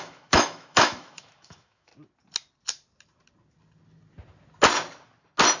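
Volquartsen Black Mamba .22 LR pistol fired in two quick strings: three shots, a pause of about three seconds, then four shots. Steel targets ring as they are hit.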